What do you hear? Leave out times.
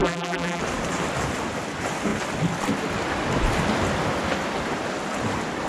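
Small waves lapping and washing against shoreline rocks, a steady rush of water noise.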